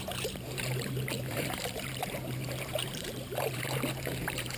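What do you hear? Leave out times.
Double-bladed kayak paddle dipping into calm creek water.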